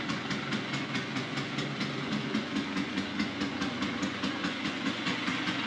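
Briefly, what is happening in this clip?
LML Star Deluxe 150 scooter's single-cylinder two-stroke engine idling steadily with a fast, even beat.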